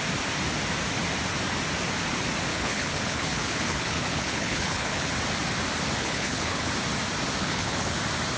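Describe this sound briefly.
Nugget Falls, a large waterfall, pouring down rock ledges and crashing onto rocks and shallow water: a loud, steady rush of falling water with no breaks.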